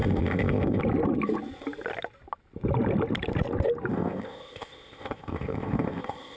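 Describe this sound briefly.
Scuba regulator exhaust heard underwater.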